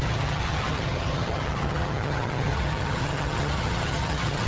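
Steady rush of wind and engine noise in the cabin of a small high-wing plane flying with its jump door open, a constant deep rumble with no breaks.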